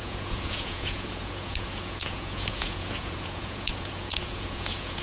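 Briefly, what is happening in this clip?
5 mm magnet balls snapping onto a cluster of balls as a chain of them is laid on, about a dozen sharp, bright clicks at irregular intervals, some in quick pairs.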